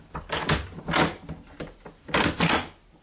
Sound effects > Objects / House appliances
Interior wooden door metal handle - Handle operation (multi-take)
Subject : Multiple takes of operating a door handle. Date YMD : 2025 04 19 Location : Indoor Gergueil France. Hardware : Tascam FR-AV2, Rode NT5 XY Weather : Processing : Trimmed and Normalized in Audacity.
2025, close, Dare2025-06A, Door, FR-AV2, handle, hinge, indoor, NT5, open, Rode, Tascam, XY